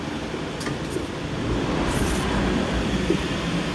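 Steady indoor room noise with a low hum, typical of ventilation, and the machining centre standing idle. A few faint clicks come about a second in, and a brief hiss at about two seconds.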